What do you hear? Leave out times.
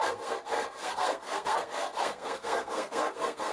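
Hand sanding of balsa sheeting on a model aircraft fuselage, using a block with coarse sandpaper.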